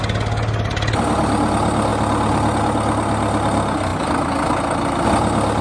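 Engine sound idling with a rapid, even pulse, switching abruptly about half a second in to a different steady running engine sound. It is an engine sound track laid over toy tractor and tipper truck footage.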